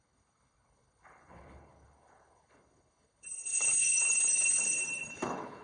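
A bell rings for about two seconds, starting a little past halfway and ending on a sharp stroke: the signal that the Mass is about to begin. Before it there are only faint rustles in the quiet church.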